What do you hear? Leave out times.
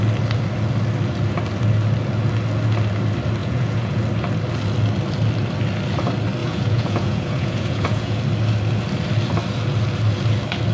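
Chopped onions sizzling in a nonstick frying pan as a spatula stirs them, with a few sharp clicks of the spatula against the pan. A steady low hum runs underneath.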